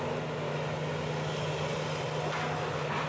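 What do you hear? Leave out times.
Hitachi tracked excavator's diesel engine running steadily under load while its demolition grapple works the building, with occasional knocks and crunches of breaking masonry.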